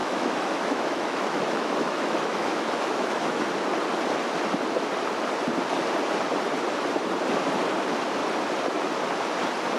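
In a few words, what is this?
running water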